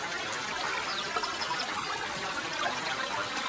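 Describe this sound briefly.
Shallow creek water trickling steadily, with scattered faint ticks and short chirps over it.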